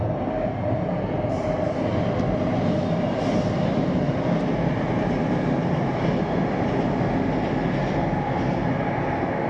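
Manila LRT Line 1 light-rail train running along its elevated track, heard from high above as a steady, even noise with a faint hum, blended with the city's general traffic sound.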